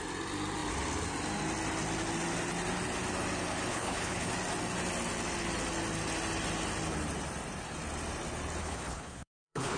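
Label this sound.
diesel engine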